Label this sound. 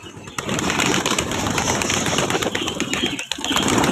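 pigeon wings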